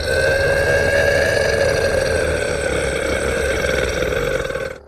monster roar
roaring of a creature, sounds so angry.
creature, monster, roar, giant